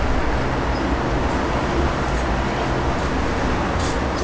Galatas, Crete, church in the jetty
inside the little church on a jetty